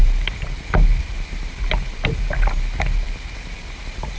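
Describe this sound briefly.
Water splashing and lapping against a canoe as it is paddled along a river.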